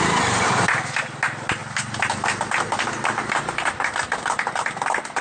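A small group of people clapping by hand, sharp irregular claps several a second, starting about half a second in after a steady murmur of noise.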